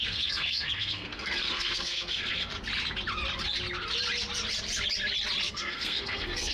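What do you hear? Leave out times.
A flock of budgerigars chattering and chirping together: many rapid, high chirps overlapping with hardly a break, easing briefly a couple of times.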